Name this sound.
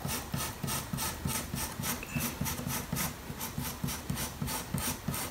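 pencil on paper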